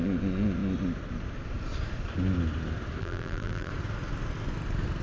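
Motorcycle riding in traffic: the Bajaj Pulsar 150's single-cylinder engine running steadily under wind and road noise, heard from on the bike.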